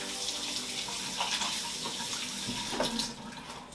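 Water running from a kitchen tap into the sink, starting just before and easing off near the end, with a couple of light knocks.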